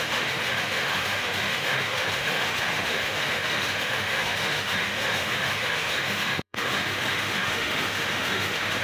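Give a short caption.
Bobbin braiding machine running at speed, its rotating bobbin carriers and gears making a steady, dense mechanical clatter as it braids silk cord.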